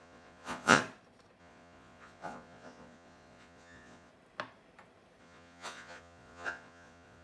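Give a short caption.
Handling knocks and clicks from a grey PVC pipe lamp housing, its cap carrying an LED bulb, as the cap is fitted onto and taken off the pipe holding the 18650 cells. About a dozen separate sharp knocks.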